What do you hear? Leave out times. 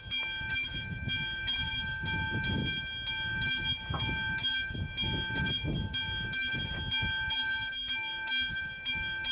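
Classic mechanical level-crossing warning bell ringing in quick, even strokes as the crossing's flashing lights signal an approaching train.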